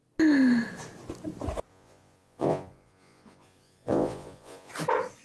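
Short snatches of a woman's excited wordless exclamations and laughter, the first a falling 'ooh'-like cry, each cut off abruptly into dead silence.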